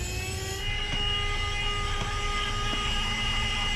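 Small 12-volt handheld car vacuum, plugged into the cigarette lighter, running. Its motor whine rises in pitch for about the first second, then holds steady.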